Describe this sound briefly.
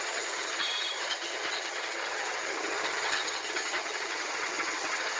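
Busy street traffic: vehicle engines of nearby trucks and auto-rickshaws idling and running with a loud rattling clatter.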